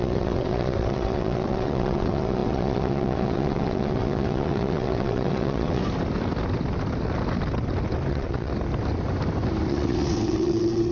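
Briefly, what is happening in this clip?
KTM X-Bow's turbocharged Audi 2.0-litre four-cylinder at full throttle, heard from the open cockpit.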